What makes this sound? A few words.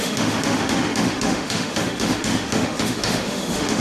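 hammer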